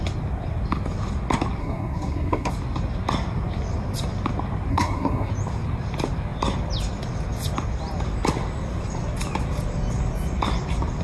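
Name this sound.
tennis ball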